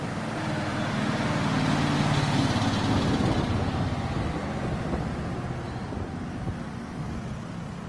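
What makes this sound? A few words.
vehicle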